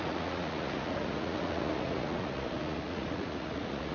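Steady, even rushing hiss of background noise in a large, nearly empty airport terminal hall.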